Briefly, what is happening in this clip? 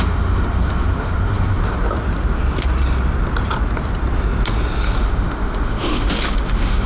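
Fixed-blade bushcraft knife whittling wood.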